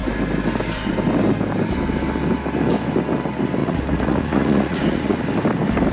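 MH-65 Dolphin helicopter running on the ground with its rotor turning and twin turbine engines at power while it taxis, a steady loud rotor and engine noise.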